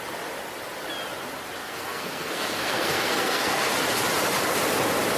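Ocean surf, a steady rushing wash of waves that fades in from silence and grows louder.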